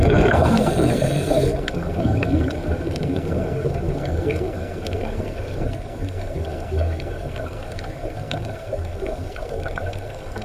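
Underwater ambience picked up by a GoPro in its housing: a muffled wash of moving water, louder in the first second and then settling to a low, steady rush with faint scattered clicks.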